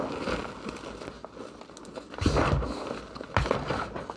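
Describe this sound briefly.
Hands crushing and squeezing lumpy gym chalk powder.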